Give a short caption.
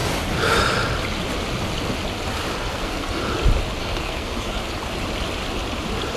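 Mountain stream flowing steadily.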